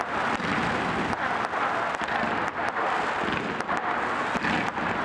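A dense fireworks barrage: rapid, irregular pops and bangs from rising shells and comets over a steady wash of noise.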